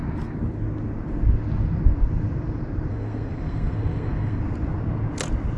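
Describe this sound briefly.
Electric trolling motor of an Old Town Sportsman AutoPilot kayak running steadily with a low hum while under way.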